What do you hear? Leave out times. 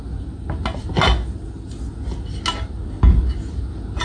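Steel rod and metal base plate of a Lowery floor stand knocking and scraping against each other as the rod is twisted in the plate and the pieces are handled. There are irregular metallic clinks and rubbing, with a few sharper knocks.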